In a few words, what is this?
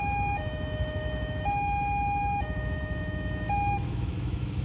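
level crossing alarm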